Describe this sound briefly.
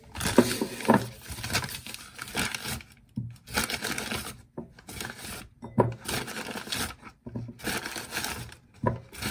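Kraft paper bag rustling and crinkling as small potatoes are pulled out by hand, with a few light knocks of potatoes set into a ceramic bowl.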